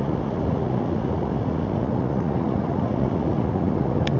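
Steady jet noise from a KC-135 Stratotanker's four turbofan engines as it flies overhead in a bank, heard from the ground. There is a short sharp click about four seconds in.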